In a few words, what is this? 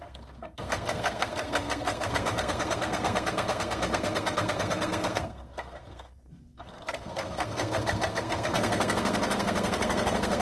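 sewing machine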